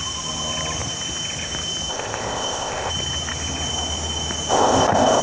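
Steady high-pitched chorus of insects, with one sharp click or knock a little before the end.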